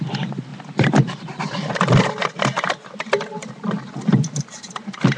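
Bicycle rattling as it rolls over pavement: irregular clicks and knocks, with a heavier knock a little past one and a half seconds in.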